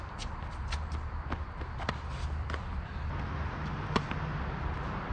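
Tennis ball bouncing on a hard court several times, then the sharp crack of a racket striking a serve about four seconds in, over a steady low rumble.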